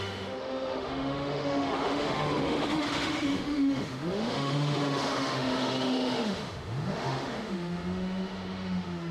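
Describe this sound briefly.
Mini jet boat's engine running hard on the river, the pitch climbing and dropping as it revs.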